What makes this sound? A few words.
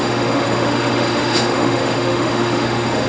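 steel plates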